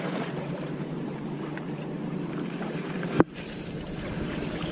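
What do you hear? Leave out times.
Sea water washing against the rocks of a harbour breakwater, with wind on the microphone.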